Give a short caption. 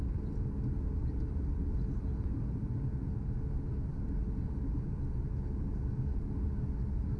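Cabin noise of a Boeing 737 MAX taxiing: a steady low rumble from its CFM LEAP-1B engines at idle and the rolling airframe, with a faint steady hum.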